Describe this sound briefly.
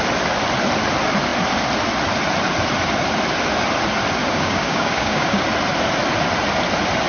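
Small mountain stream rushing over rocks and down little cascades.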